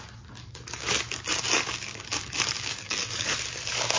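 A black wrapper from a blind box being crinkled and torn open by hand, with dense crackling from about a second in.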